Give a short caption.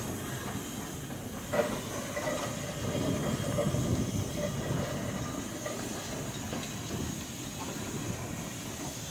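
Peerless steam traction engine running.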